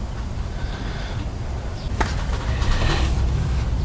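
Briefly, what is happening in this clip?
Soft handling sounds over a low steady hum: a few light clicks and rustles as a flashlight is picked up, switched on and held over the boat's battery compartment.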